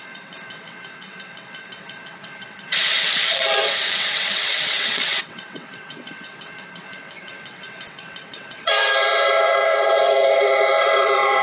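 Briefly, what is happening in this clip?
Grade-crossing warning bell ringing in a steady repeating pattern.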